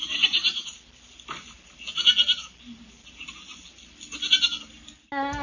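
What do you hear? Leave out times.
Goats bleating from a farmyard video played on a tablet's speaker.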